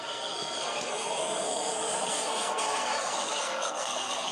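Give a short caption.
Model freight train running past on the layout track, its box wagons' wheels rattling and clicking along the rails. The Class 66's DCC sound decoder plays a diesel engine sound through the model's speaker.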